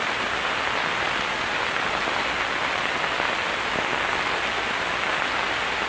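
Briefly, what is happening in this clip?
Steady, even hiss of an old film soundtrack, with no other sound over it.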